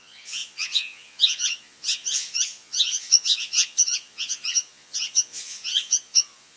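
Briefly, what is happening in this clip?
Bulbul fledglings begging: rapid, repeated short high chirps from several chicks calling over one another without pause.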